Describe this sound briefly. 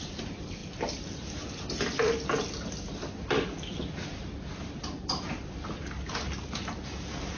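Water spraying from a salon hand-held shower onto wet hair and into a ceramic shampoo basin during a hair rinse.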